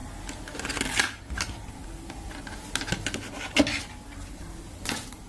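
Handling noise from a smartphone held in the hands: a handful of small, irregular clicks and taps as it is moved about and its screen is touched.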